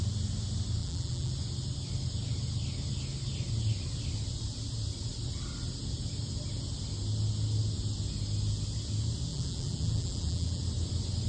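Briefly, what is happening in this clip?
Outdoor summer ambience: continuous high insect buzzing with short bird chirps and trills, over a steady low rumble that swells a few times.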